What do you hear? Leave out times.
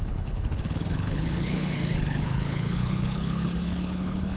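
Homemade go-kart's small engine running under throttle as the kart pulls away and drives.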